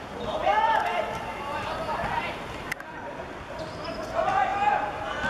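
Voices calling out during a football match, in a language the transcript did not pick up, with a single sharp click about three seconds in.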